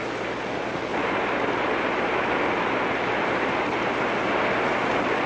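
Mountain stream cascading down over solid rock, a steady rush of falling water that grows a little louder about a second in.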